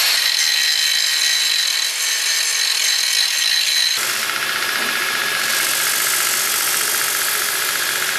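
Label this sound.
belt grinder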